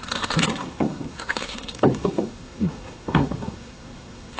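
Scattered short knocks and rustles from handling a just-landed pickerel and fishing line in a small aluminum boat, with a sharper scuffling burst near the end.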